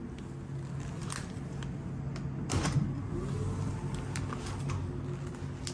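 A steady low hum with a few sharp clicks scattered through it and a louder knock about three seconds in.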